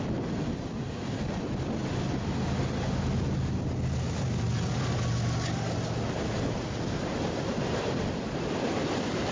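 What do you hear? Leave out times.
Freight train passing close below.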